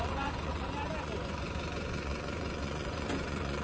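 Diesel tractor engine idling steadily with a low, even rumble.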